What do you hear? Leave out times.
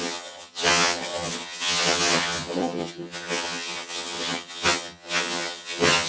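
Sealed plastic bags of Lego pieces crinkling and rustling as they are pulled from the box and handled.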